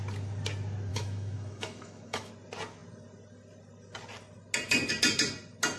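A spoon knocking and scraping against a steel pot as warm cream is stirred to mix in a yogurt starter, with a run of louder metal clatters about four and a half seconds in.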